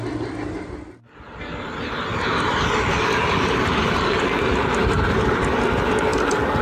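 G-scale model diesel locomotives leading a freight train close past on outdoor track, a steady engine-like drone with wheel noise that grows louder from about two seconds in. A brief drop in sound comes about a second in.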